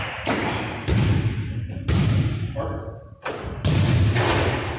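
Basketball bouncing and hitting the hardwood gym floor, several hard hits at uneven intervals, each ringing on in the large hall's echo. A short high squeak comes a little after two and a half seconds in.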